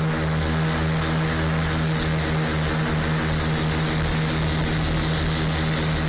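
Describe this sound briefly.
Lazair ultralight's twin two-stroke engines running steadily in level flight, a loud even drone, with wind buffeting the microphone in the open cockpit as an uneven low rumble.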